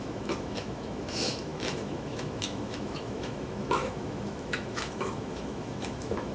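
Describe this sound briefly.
Chewing fried ramen noodles, with scattered short clicks of chopsticks against a bowl and wet mouth sounds.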